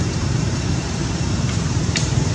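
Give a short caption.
Steady outdoor background noise: a low rumble with a few faint clicks.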